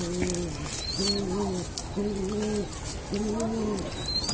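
Domestic pigeons cooing: a run of low coos, about one a second. Two brief high chirps are heard, one a little past a second in and one near the end.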